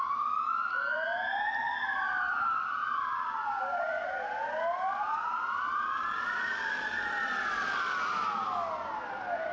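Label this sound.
police siren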